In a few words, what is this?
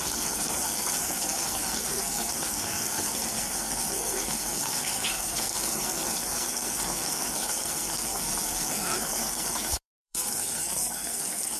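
simmering liquid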